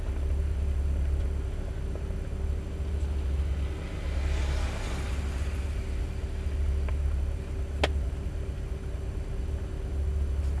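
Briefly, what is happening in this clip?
Chevrolet Camaro's engine idling with a steady low rumble, heard from inside the cabin while the car stands still.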